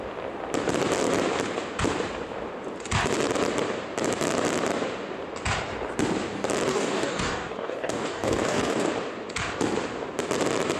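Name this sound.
fireworks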